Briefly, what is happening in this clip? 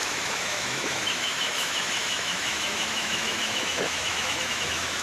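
Steady outdoor hiss of moving water or wind.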